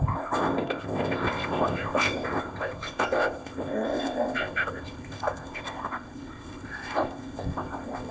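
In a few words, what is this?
chicken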